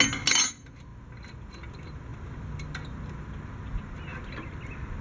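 A steel combination wrench clinking against square-headed bolts and the steel hitch plate: two loud metal clanks in quick succession just after the start, then a few faint ticks as the bolt is worked.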